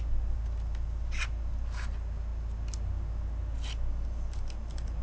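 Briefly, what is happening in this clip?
Strips of rattan cane rubbing and scratching as fingers work them through a hand-woven cane chair seat.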